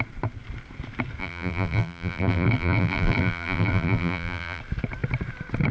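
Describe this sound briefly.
Mountain bike riding fast down a rough dirt and stone forest trail.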